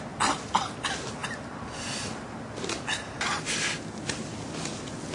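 Irregular short scuffs and breathy huffs of effort from a man shuffling along a paved path on his knees with a crutch.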